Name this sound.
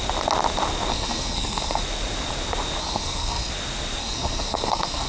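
squeak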